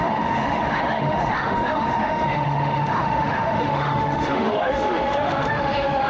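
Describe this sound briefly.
Canada Line metro train running at speed through a concrete tunnel.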